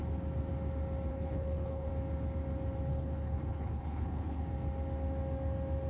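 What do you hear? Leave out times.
Steady low machinery drone with a constant hum of several pitched tones above it, unchanging throughout.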